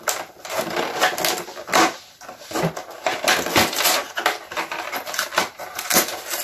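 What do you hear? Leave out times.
Fingernails picking and prying at a cardboard advent calendar door to open it: an irregular run of clicks and scrapes.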